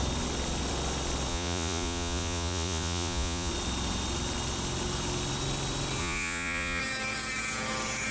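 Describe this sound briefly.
Small rotary tool (Dremel) running with a steady high whine as its bit cuts a plastic switch plate.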